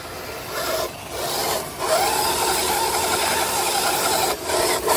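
A 1/10-scale RC rock crawler's electric motor and gear drivetrain whining and rasping under throttle in short bursts as it struggles over rough rock. It cuts out briefly about a second in, again around two seconds, and near the end, with a slow rise and fall in pitch in the middle.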